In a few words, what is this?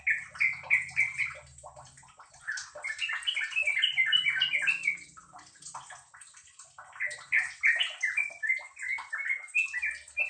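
bulbul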